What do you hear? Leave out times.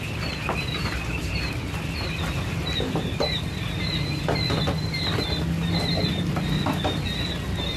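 Many day-old quail chicks peeping in a continuous, dense chorus of short high chirps. Scattered light clicks and rattles come from feed being scooped into a plastic feeding tray.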